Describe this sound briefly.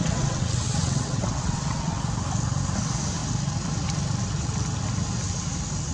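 Steady low rumble of a motor vehicle running nearby, slowly fading.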